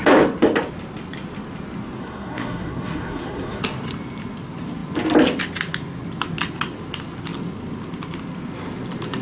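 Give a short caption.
Scattered clicks and knocks of KNIPEX insulated socket-set parts being fitted together by hand and handled.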